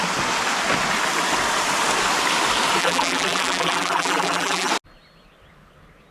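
Small rocky stream rushing over stones, a steady rush of water that cuts off abruptly about four and a half seconds in, leaving near silence.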